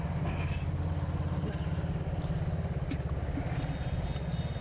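A small engine running steadily with a fast, even, low chug.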